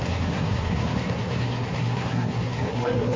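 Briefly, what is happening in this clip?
Brastemp BWT12 12 kg top-load washing machine spinning its drum with a steady low hum.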